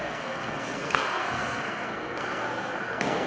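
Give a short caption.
Ice hockey play in a rink: steady scraping of skates on the ice.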